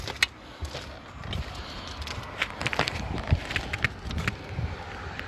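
Footsteps and boot scuffs on asphalt roof shingles: an irregular run of short clicks and knocks over a low rumble.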